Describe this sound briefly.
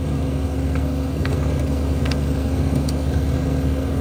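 Refrigeration condensing units for a walk-in freezer running with a steady hum, with a few sharp clicks scattered through.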